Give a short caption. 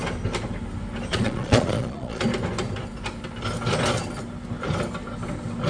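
Hydraulic excavator's diesel engine running.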